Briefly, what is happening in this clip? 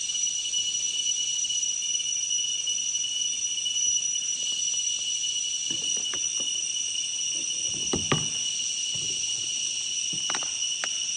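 A steady, high-pitched drone of insects from the forest, unbroken throughout.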